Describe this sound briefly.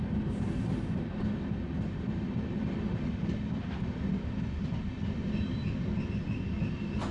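A passenger train running at speed, heard from inside a coach. A steady rumble with a continuous rattle and clatter of the wheels on the track.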